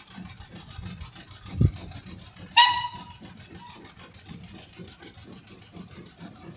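Narrow-gauge steam locomotive working slowly, its exhaust beating evenly at about four beats a second. A low thump comes just before two seconds in, and a short, high whistle toot about three seconds in.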